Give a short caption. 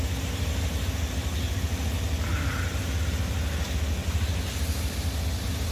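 Quad bike engine running with a steady low drone.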